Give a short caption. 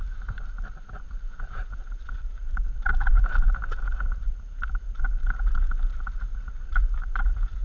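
Mountain bike descending rough dirt singletrack, heard from a helmet-mounted camera: wind buffeting the microphone with a low rumble, tyres rolling over dirt and rock, and the bike rattling.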